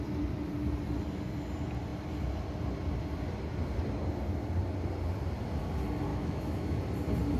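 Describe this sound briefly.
An MTR M-Train metro carriage, heard from inside by the doors.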